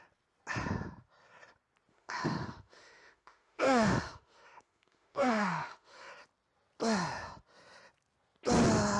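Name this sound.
breathing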